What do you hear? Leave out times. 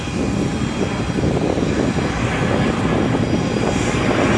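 Jet engines of a landing Boeing 737-800 airliner on approach.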